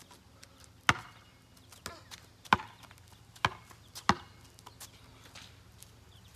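Basketball bouncing on an asphalt street: about five sharp, separate bounces, roughly a second apart, in the first half.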